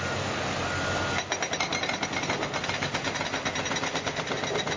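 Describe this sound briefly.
Caterpillar diesel excavators running while their hydraulic breakers pound concrete in rapid strokes.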